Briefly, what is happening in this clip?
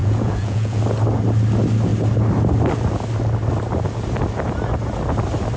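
Towing motorboat's engine running steadily under way, a constant low hum, with wind buffeting the microphone and the boat's wake churning and splashing.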